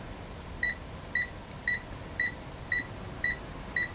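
AstroAI M4KOR multimeter's voltage-detect beeper giving short, high beeps, about two a second after a pause of about a second. This is its slow beep, signalling a low reading ('L') with the probe on the neutral side of the outlet.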